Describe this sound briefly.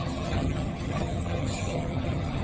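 Wheel loader's diesel engine running with a steady low rumble as the machine works close by.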